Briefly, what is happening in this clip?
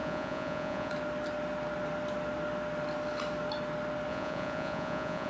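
A carving knife paring chips from a wooden figure, heard as a few faint scattered clicks over a steady hum with a constant mid-pitched tone.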